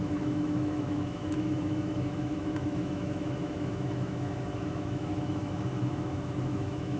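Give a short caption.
Jet airliner engines at taxi idle: a steady drone with a low rumble and a few held tones.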